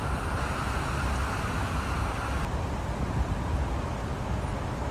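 Road traffic moving along a flooded street: a steady low rumble of engines with tyres hissing through standing water. The hiss thins out suddenly about two and a half seconds in.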